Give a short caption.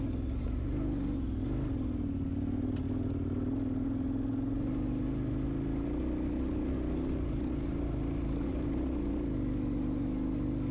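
Four-wheel-drive vehicle's engine running steadily while driving, its pitch wavering slightly with the revs.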